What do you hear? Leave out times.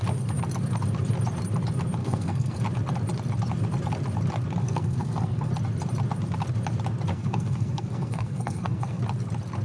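Horses' hooves clip-clopping steadily on a tarmac road as a horse pulls a wagon along at a walk, over a steady low rumble.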